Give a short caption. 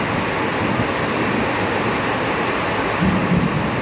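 Thunderstorm: rain falling steadily, with low rumbles of thunder swelling now and then.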